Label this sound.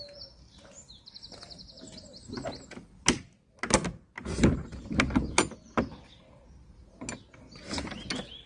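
gate latch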